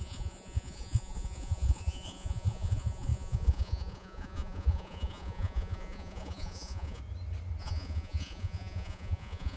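Scattered bird chirps over a steady low rumble from a distant Adelaide Metro 3000-class diesel railcar approaching the station.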